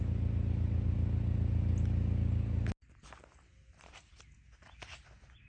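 A vehicle's engine running with a steady low hum, cut off abruptly about two and a half seconds in. It gives way to quiet outdoor air with a few faint scattered clicks and rustles.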